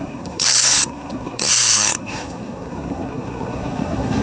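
Fishing reel's clicker buzzing in two short spurts about a second apart as line is let out to drop the bait deeper toward the bottom.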